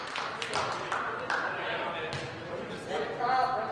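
Players calling out in a large echoing gym, with a run of sharp taps and claps in the first second and a half and a louder shout near the end.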